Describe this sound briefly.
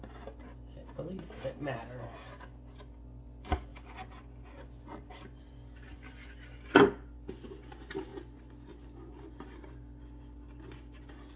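Scissors and a utility knife cutting through a stiff paper mache hat box, with rasping, crunching and scattered clicks from the cardboard. Two sharp knocks stand out.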